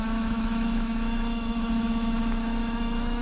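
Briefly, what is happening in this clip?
A TAG racing kart's 125cc single-cylinder two-stroke engine at racing speed, heard from on board: the revs climb along the straights and fall away several times as the driver lifts for corners.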